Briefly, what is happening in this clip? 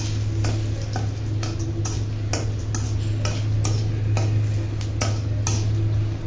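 Whole dried red chillies frying in hot oil in a wok, sizzling, while a metal spoon stirs them and clicks repeatedly against the pan. A steady low hum runs underneath.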